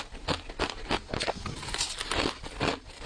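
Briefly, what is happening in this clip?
Hard crushed ice being crunched between the teeth, close to a clip-on microphone.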